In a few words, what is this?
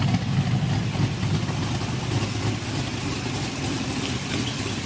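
car engine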